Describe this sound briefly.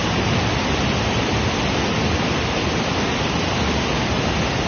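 Heavy rain falling steadily.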